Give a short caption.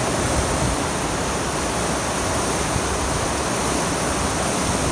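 Heavy rain pouring down in a downpour: a steady, even hiss of rain on wet asphalt.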